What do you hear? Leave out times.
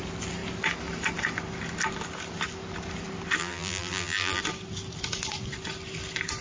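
Light, irregular plastic clicks and ticks from the black plastic breather cap on an air compressor pump's crankcase as it is twisted and handled by hand, over a faint steady hum.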